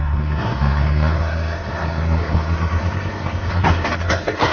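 Low, steady drone of heavy diesel engines running. Near the end come three sharp cracks as the truck collides with the motor grader.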